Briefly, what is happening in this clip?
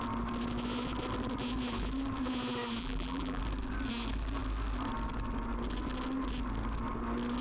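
Rally car engine heard from inside the cabin at racing pace, revving up and dropping back again and again as the driver shifts through the gears.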